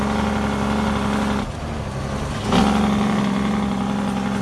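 Heavy truck's diesel engine running, heard from inside the cab. The engine note drops back about one and a half seconds in, then picks up again strongly about a second later.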